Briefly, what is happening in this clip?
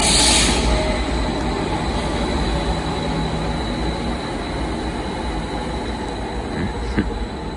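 BR 445 double-deck electric multiple unit pulling into an underground station.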